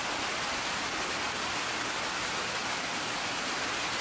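Steady, loud rush of falling water from an indoor waterfall feeding a large aquarium display.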